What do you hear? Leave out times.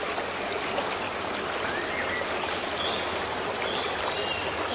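A forest stream rushing steadily over stones.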